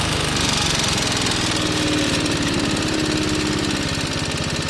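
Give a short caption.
Suzuki engine of an old Toro push lawnmower running steadily at speed.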